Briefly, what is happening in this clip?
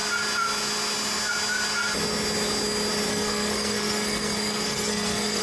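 Hwacheon Hi-M G1 vertical machining center with its spindle at 14,000 rpm, a 4 mm end mill rough-cutting graphite: a steady high machine hum.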